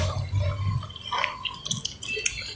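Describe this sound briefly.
Blanket rustling and scattered soft clicks and taps as a hand plays with a kitten on a bed.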